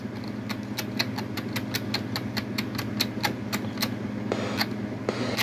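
Rapid, evenly spaced clicking of an Eton emergency radio's tuning control being stepped through the FM band, about six clicks a second for some three seconds, then a couple of slower clicks near the end, over a steady low hum.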